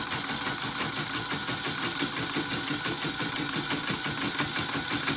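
CNY computerised embroidery machine stitching at speed: the needle bar and hook give a fast, even clatter, stitch after stitch, without a break. It runs on a newly replaced drive motor and stitches neatly, no longer skipping.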